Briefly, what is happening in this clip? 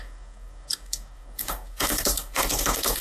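Typing on a computer keyboard: a few single key presses.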